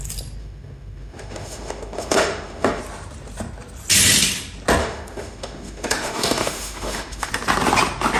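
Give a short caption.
Cardboard packaging of a reed diffuser being handled and opened: irregular taps, knocks and rustling of card and paper.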